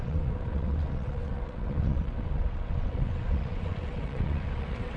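Wind buffeting the microphone while cycling, a steady low rumble with a faint steady hum underneath.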